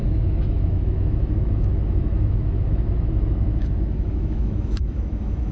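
Semi-truck's diesel engine running, heard from inside the cab as a steady low rumble, with a sharp click about five seconds in.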